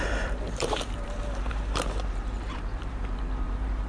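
Fishing tackle being handled at the landing net: two sharp clicks about a second apart, over low steady outdoor background noise.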